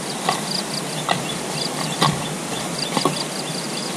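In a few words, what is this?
hand tool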